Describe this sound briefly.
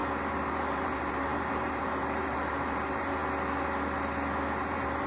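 Handheld heat gun running steadily: a constant blowing rush with an even motor hum, aimed at a plastic mounting bracket to soften it for bending.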